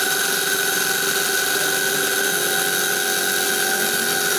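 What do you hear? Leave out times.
Handmade DC electric motor with a magnet rotor and a brush-and-commutator, running at a steady speed with a continuous whir made of several steady pitches.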